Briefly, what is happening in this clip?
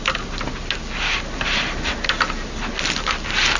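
Fingernails picking at the edge of the protective plastic film on a graphics card's cooler shroud: scattered small clicks and soft plastic rustling.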